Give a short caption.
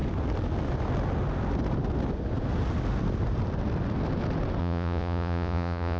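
Loud, steady wind rush blasting across the camera microphone in skydiving freefall, the airflow of a body falling at high speed.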